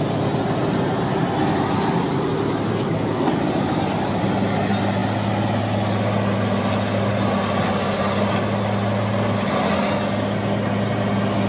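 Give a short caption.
Heavy diesel engine running steadily under load as a Komatsu crawler dozer pushes a loaded log truck, with a few sharp knocks.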